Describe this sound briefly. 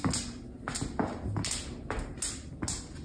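New luxury vinyl plank flooring cracking under footsteps.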